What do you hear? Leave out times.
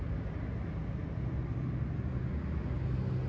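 Heavy bus engines and road traffic.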